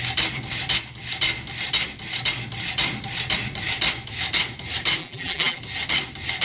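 Homemade electric power hacksaw cutting through square steel tubing, its blade rasping back and forth in even strokes about twice a second over a low steady hum. The sound cuts off suddenly near the end.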